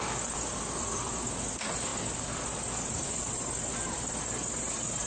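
Crickets chirping in a steady high trill, with a single sharp click about two seconds in.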